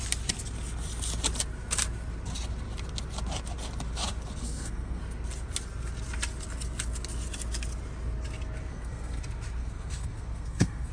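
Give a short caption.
Steady low hum of the tool truck's air conditioning running.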